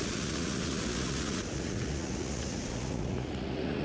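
Steady rush of wind buffeting the microphone over moving water, with no distinct events. The upper hiss thins out about a third of the way in.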